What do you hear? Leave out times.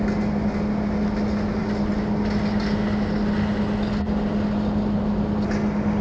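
Krösatågen X14 electric multiple unit pulling slowly into the platform, with a steady low hum throughout.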